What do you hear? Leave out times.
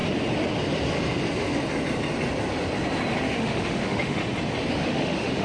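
Empty autorack freight cars rolling past at speed: a loud, steady rumble and clatter of steel wheels on the rails.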